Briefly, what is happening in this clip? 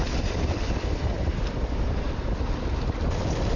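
Wind buffeting the microphone of a handlebar-mounted camera on a moving mountain bike, a steady low rumble with scattered clicks and rattles from the bike and its tyres on the rough grass-and-dirt trail.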